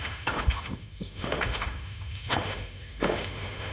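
A sharp click at the very start, then faint scattered footsteps and small knocks on a concrete floor.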